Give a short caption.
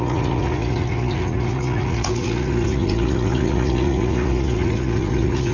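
SOBO SB-248A electromagnetic diaphragm aquarium air pump running with a steady hum.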